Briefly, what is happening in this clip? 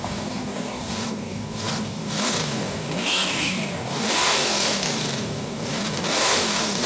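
1969 Plymouth Road Runner's 440 Six Pack big-block V8 being revved again and again through its dual exhaust.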